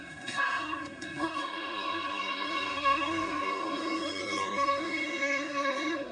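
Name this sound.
train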